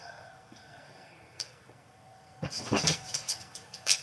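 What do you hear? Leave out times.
A few light taps of small plastic bead bottles on the table.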